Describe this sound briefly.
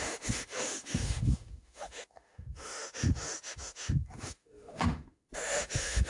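A person sniffing loudly and repeatedly, short quick sniffs in runs with brief pauses, as a shark hand puppet smelling out a trail.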